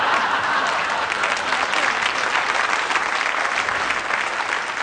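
Studio audience applauding: many hands clapping in a dense, steady patter that tails off slightly toward the end.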